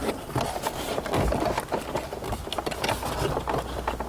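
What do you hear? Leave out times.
Irregular clicks, knocks and plastic clatter as a replacement head unit and its wiring loom are pushed back into a MINI F56's dashboard.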